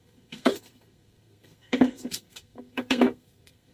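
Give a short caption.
Several short bursts of crinkling and clicking as hands handle the plastic grafting wrap on a green grapevine graft.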